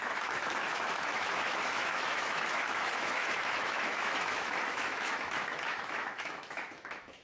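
Audience applauding, dense at first, then thinning to scattered claps and fading out near the end.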